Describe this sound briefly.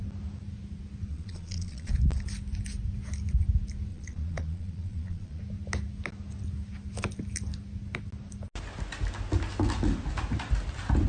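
Dachshund puppy chewing and gnawing on toys, with small scattered clicks.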